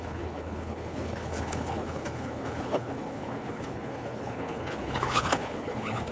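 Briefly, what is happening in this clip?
Screws being threaded by hand into metal retaining clips on a plastic splash shield, giving a few scattered light clicks and scrapes over a steady low hum.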